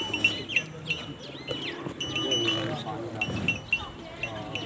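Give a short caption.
Small birds chirping busily and rapidly.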